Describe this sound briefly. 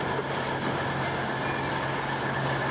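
Diesel multiple unit (KRDE) of the Bandung Raya local service passing close by.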